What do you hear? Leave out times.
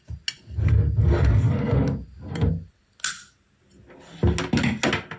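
Rubbing and bumping handling noises.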